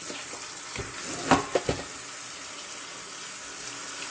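Kitchen tap running onto diced raw potatoes in a plastic colander, rinsing off the starch. There are a few knocks between one and two seconds in, the loudest about one and a half seconds in.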